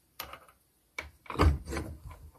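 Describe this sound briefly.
Steel hammer head being set into the jaws of a bench vise and clamped.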